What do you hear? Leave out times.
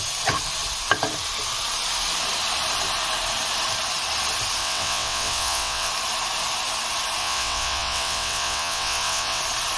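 Butter and spice paste sizzling steadily in a karahi as washed fenugreek and spinach leaves are heaped into it by hand.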